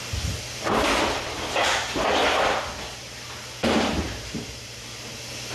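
Several sharp knocks and clatters from things being handled at a coin-operated top-loading washer, the loudest about three and a half seconds in, with rustling between them and a steady low hum underneath.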